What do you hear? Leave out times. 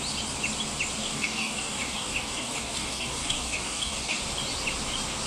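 Birds chirping over steady background hiss.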